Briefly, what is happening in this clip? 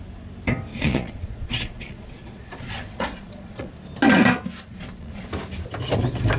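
Split wooden kindling sticks being laid and knocked into the ashy firebox of a brick wood stove.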